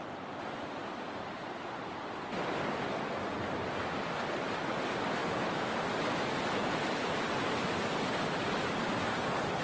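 River water rushing, a steady, even noise of fast-flowing water that grows abruptly louder about two seconds in.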